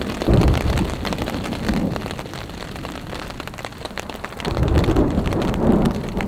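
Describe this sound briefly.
Steady rain falling on a tarp and the surrounding forest, with several low rumbles of thunder.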